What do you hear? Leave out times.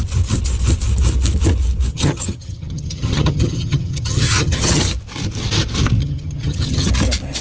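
Beaded polystyrene foam being broken up and pulled out by hand through a hatch hole in a plastic boat hull: a quick, irregular run of crunching, squeaking and scraping.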